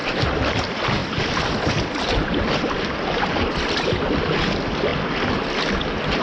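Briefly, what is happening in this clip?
Fast river water rushing and splashing against a kayak's hull as it runs a shallow rapid, with wind buffeting the microphone and many small splashes ticking throughout.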